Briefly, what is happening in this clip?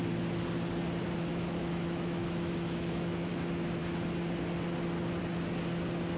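Cessna 175 Skylark in cruise flight: a steady engine and propeller drone holding two low tones, under an even rush of wind noise.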